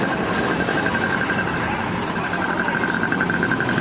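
Several motorcycles running together at cruising speed, a steady engine and road noise, with a steady high-pitched pulsing tone over it.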